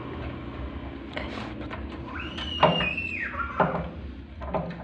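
Metal clicks, knocks and scrapes of an electric starter motor being handled and worked into place on a small petrol engine's housing. About two and a half seconds in comes a brief high squeak that holds for about a second and then drops in pitch.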